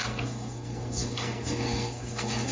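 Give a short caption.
Hands working seasoning into raw steak in a glass bowl: faint rubbing with a couple of light clicks, over a steady low hum.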